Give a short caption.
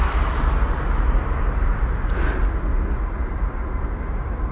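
Twin-engine jet airliner at takeoff power, heard from the side of the runway.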